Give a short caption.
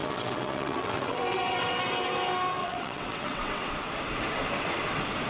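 Diesel locomotives approaching and passing at speed, their engines running under the rumble of wheels on the rails.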